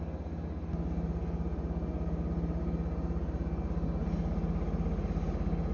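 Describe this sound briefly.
IFB ExecutivePlus 8.5 kg front-load washing machine running with its drum turning at speed.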